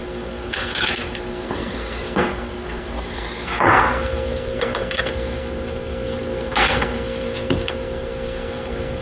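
Metal engine parts and tools clinking and knocking while the cam chain tensioner is worked out of a Honda CB450 engine: about half a dozen separate clinks, the loudest about four seconds in. A faint steady hum comes in about four seconds in.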